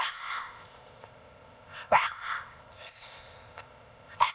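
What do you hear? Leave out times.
Small poodle barking in high-pitched barks, about seven of them at uneven intervals.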